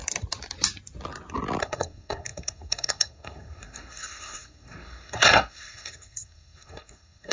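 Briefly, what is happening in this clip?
Freshly quenched silver chain being rubbed dry in a terry-cloth towel: soft cloth rubbing and small metal clicks.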